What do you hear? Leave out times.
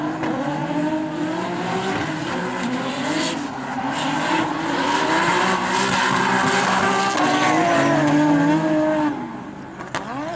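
Drift cars sliding in tandem, their engines revving up and down on and off the throttle with tyres squealing.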